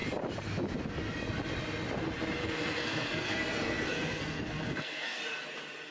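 Double-stack intermodal freight cars rolling past close by: steel wheels rumbling and clattering on the rails, with thin squealing tones over the top. About four and a half seconds in, the sound drops suddenly to a quieter, more distant rumble.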